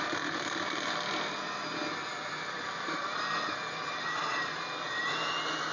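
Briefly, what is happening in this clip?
Electric hand mixer running steadily, beating cake batter.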